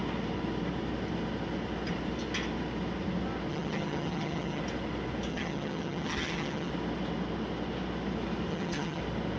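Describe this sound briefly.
Engine of a Ferris wheel's drive running steadily as the wheel turns, with a few sharp metal clanks.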